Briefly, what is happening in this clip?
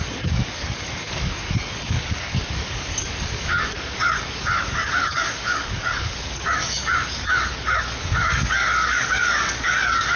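Crows cawing over and over.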